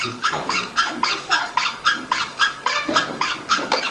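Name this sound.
potter's wheel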